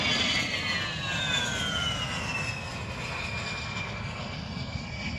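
A-10 Warthog's twin TF34 turbofan engines whining on a low fly-by. The whine falls in pitch over the first three seconds as the jet passes and moves away, then holds steady as it gets a little quieter.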